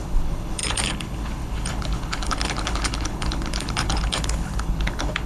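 Key being turned and wiggled in the ignition switch of a Zontes Tiger 125cc motorcycle: one sharp click, then a run of small, quick clicks and rattles. The switch is loose and makes poor contact, so it takes wiggling to switch the bike on.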